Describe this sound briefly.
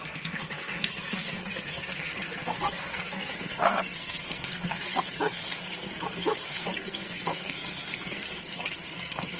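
Chickens in a flock: hens clucking in short, scattered notes while chicks peep in a continuous high chatter, over a steady low hum.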